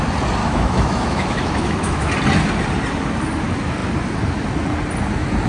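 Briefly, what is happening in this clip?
Road traffic noise on a city street.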